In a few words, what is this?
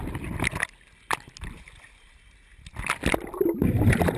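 water splashing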